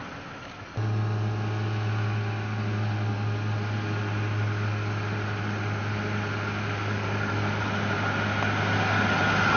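Jeep Gladiator Mojave's 3.6-litre V6 engine running at a steady low speed as the truck crawls along a sandy trail, starting abruptly about half a second in and growing louder as it approaches.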